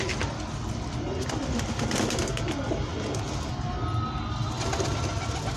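A flock of Madrasi pigeons cooing, loudest about one and a half to two and a half seconds in, with scattered light clicks of beaks pecking at grain.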